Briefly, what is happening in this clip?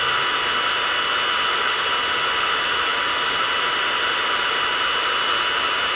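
xTool D1 Pro 20W laser engraver running with its fan: a steady whirring hiss with a high whine.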